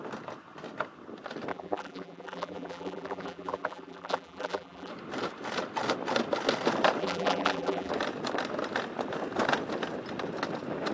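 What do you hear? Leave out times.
Summer toboggan sled running down a stainless steel trough, a continuous rattling rumble with fast clatter throughout.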